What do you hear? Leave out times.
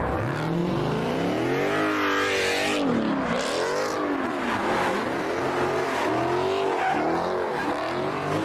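Dodge Charger doing donuts: the engine revs up and down over and over in rising and falling sweeps, over the continuous screech of rear tyres spinning and sliding on pavement.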